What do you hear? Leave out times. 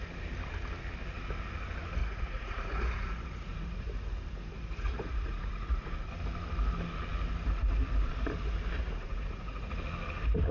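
Low bumps and knocks of handling on a plastic fishing kayak, with a little wind on the microphone.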